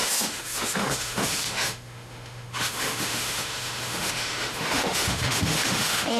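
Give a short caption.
Styrofoam packaging rubbing and scraping against the foam fuselage of a model jet as it is worked out of a tight-fitting box insert, with scattered small knocks.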